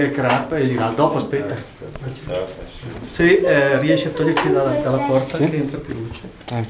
Valdidentro SO, Italia - shepherd and cheese
Province of Sondrio, Italy, 19 August 2012